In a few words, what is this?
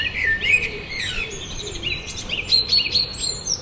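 songbird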